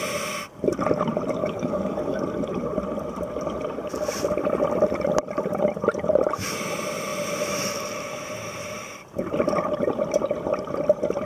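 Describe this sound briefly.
Scuba diver breathing through a regulator underwater.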